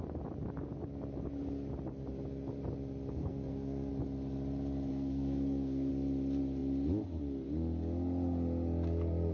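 Kawasaki Ninja sport bike with an aftermarket Yakuza exhaust running at low speed, its exhaust note steady. About seven seconds in the pitch briefly dips and rises, then settles into a deeper, louder low rumble.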